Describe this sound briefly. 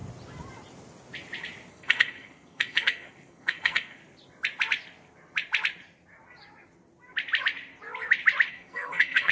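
Common quail calling.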